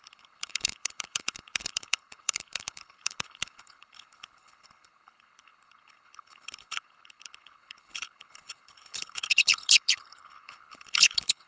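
Desoldering work on a Dyson vacuum battery pack's circuit board with a soldering iron and a desoldering pump: irregular small scratchy ticks and clicks of metal and plastic. Louder clusters of plastic clatter come near the end as the pack is handled and turned. A faint steady high whine runs underneath.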